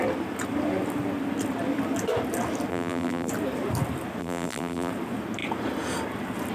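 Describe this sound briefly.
A man chewing a mouthful of rice and pork curry, with wet mouth clicks and smacks at an uneven pace, and his fingers squishing rice on the plate.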